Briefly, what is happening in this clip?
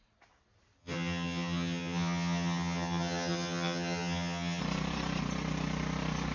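Small gas-powered garden tiller with a Viper engine running under load, its tines churning dry dirt.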